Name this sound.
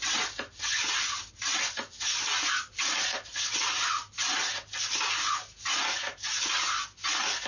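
hand plane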